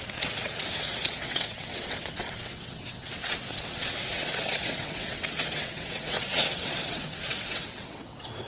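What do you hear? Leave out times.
Soft rustling of leaves and soil with scattered light clicks and scrapes as gloved hands work around the base of a newly planted hydrangea. A faint low steady hum runs underneath through most of it.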